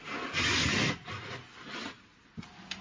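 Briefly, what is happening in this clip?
Metal parts of a homemade angle-grinder router base being handled and fitted together.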